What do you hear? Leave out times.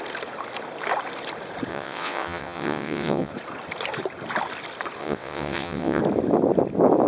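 Wooden sailing kayak under way: water rushing and slapping along the hull in frequent small splashes, with wind buffeting the microphone.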